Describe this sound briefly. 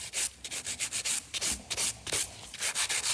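Orange hand nail file rubbing back and forth on an acrylic powder nail, shaping and smoothing it. A dry scratchy rasp in runs of quick strokes, broken by a few short pauses.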